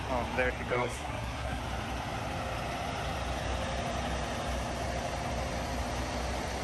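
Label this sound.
semi truck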